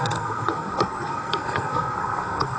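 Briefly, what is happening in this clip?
Aari hook needle piercing fabric stretched on an embroidery frame as zari thread is stitched through.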